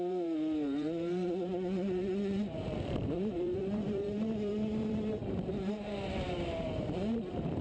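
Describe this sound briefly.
Two-stroke 85cc motocross bike engine revving hard on a dirt track, its pitch dropping and climbing sharply with throttle and gear changes, with a steady rush of wind on the helmet camera's microphone.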